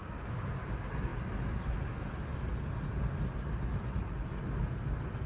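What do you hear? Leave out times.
Road and wind noise heard inside the cabin of a Chevrolet Bolt EV driving at highway speed, with no engine sound.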